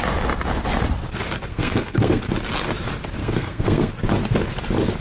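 Children jumping on a garden trampoline: irregular soft thuds of feet landing on the trampoline bed, the loudest about two seconds in.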